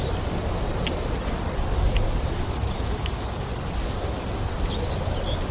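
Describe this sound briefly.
Field ambience: a steady high chirring of insects in the grass over a low rumble, with a few faint short chirps scattered through.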